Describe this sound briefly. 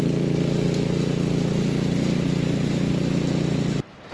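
Yardmax rear-tine tiller's gas engine running steadily under load as its tines and a hiller-furrower attachment dig a trench. The sound slowly fades as the tiller moves away.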